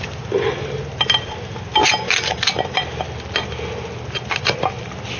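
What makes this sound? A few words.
metal clinking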